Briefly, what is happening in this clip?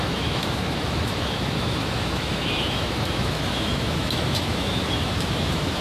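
Wood fire crackling in a small fire-pit grill.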